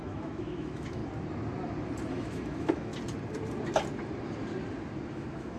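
Toyota Corolla XLi's four-cylinder diesel engine idling with a steady, rough rumble, and two sharp clicks about a second apart near the middle.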